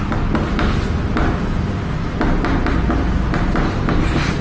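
Chalk tapping and scraping on a chalkboard as words are written: irregular sharp taps, several a second, with a short pause in the middle, over a steady low hum.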